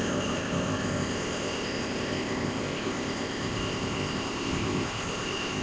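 Steady hum of a C-set double-deck electric train standing at the platform, its rooftop air-conditioning and auxiliary equipment running.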